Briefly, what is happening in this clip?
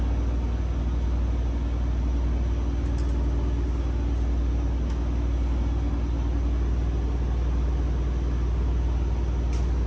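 Semi-truck diesel engine idling steadily with a loud low drone.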